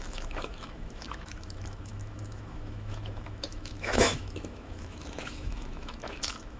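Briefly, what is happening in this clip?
A person eating carbonara noodles with chopsticks.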